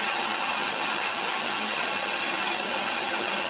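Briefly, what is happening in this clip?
Steam hissing steadily from standing narrow-gauge steam locomotives.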